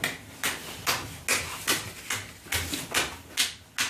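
A steady series of about ten sharp clicks or taps, a little over two a second, from a small black airsoft part being worked in the hands.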